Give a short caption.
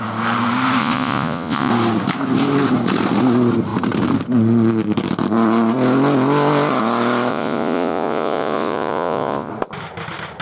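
Several Peugeot 208 Rally4 rally cars, with turbocharged 1.2-litre three-cylinder engines, accelerating hard past one after another. The engine pitch climbs and drops with each gear change, and short sharp pops come between shifts.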